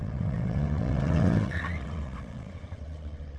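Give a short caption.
Performance car engines and exhausts revving and accelerating past, each pass rising and falling in pitch and loudness.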